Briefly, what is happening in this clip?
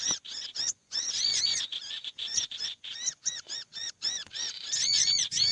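Bird-trapping lure recording: a dense mix of agitated small-songbird calls, the noisy chatter of birds in distress, combining the calls of little spiderhunter, black-naped monarch and another small songbird. Rapid high chirps and chattering come in busy stretches broken by short pauses.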